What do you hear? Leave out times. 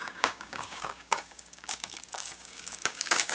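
Cellophane shrink wrap being torn and peeled off a cardboard pencil box, crinkling.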